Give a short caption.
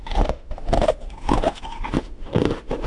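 Ice dusted with matcha powder being bitten and chewed, a dense, continuous run of cracks and crunches.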